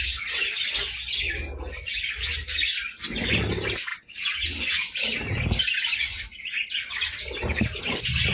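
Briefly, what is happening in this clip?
A flock of budgerigars chirping, warbling and squawking together in a dense, continuous chatter while they feed.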